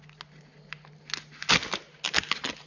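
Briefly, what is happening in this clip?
Foil Pokémon booster pack wrapper crinkling as it is handled.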